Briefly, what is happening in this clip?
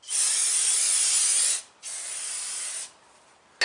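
Aerosol brake cleaner sprayed onto an engine's flywheel to clean the clutch mating surface: about five quick short spurts.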